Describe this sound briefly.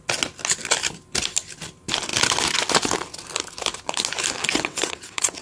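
Colored origami paper crinkling and rustling as it is folded and pressed into creases by hand, in irregular bursts with short pauses.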